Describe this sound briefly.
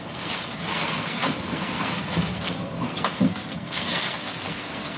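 Plastic bags and rubbish rustling as they are handled and sorted by hand, with a few small knocks.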